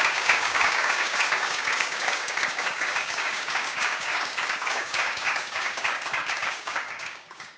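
Audience applauding, the clapping dying away near the end.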